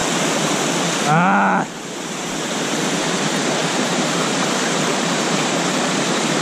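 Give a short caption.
Steady rushing of a small waterfall pouring into a plunge pool.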